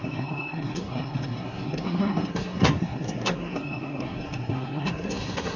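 Steady mechanical hum of a ship-to-shore quay crane as heard in the operator's cab, with two sharp clanks, about two and a half seconds in and near the end.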